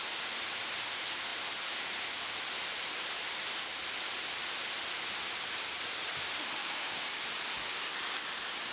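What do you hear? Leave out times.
Heavy rain falling steadily on a wet paved parking lot, an even, unbroken hiss of drops hitting asphalt and puddles.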